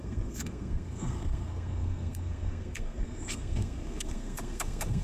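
Steady low rumble with about a dozen short, sharp clicks and taps scattered through it.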